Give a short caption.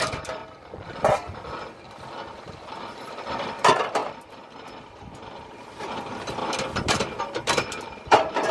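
Thin aluminium pan lids and pots clinking and clattering as they are handled.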